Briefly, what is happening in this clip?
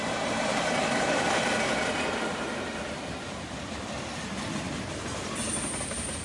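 Freight train cars (tank cars, hoppers and gondolas) rolling past on a curve, with the steady rumble and clatter of wheels on rail.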